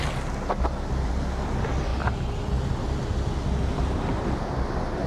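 Wind buffeting the microphone with a low rumble, over surf breaking against jetty rocks. A few sharp clicks come near the start and again a little past two seconds.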